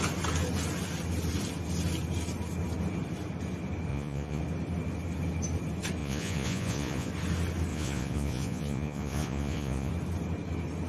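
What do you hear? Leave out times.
Damp sand-and-cement balls crushed and crumbled by hand.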